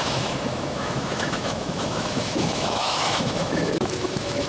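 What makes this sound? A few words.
horse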